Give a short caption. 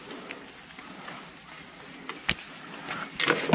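Steady high-pitched drone of insects, with faint repeated chirps.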